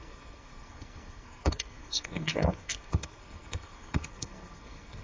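Computer keyboard keystrokes: about a dozen sharp, separate clicks starting about one and a half seconds in, a quick cluster around the middle, then single taps spaced out.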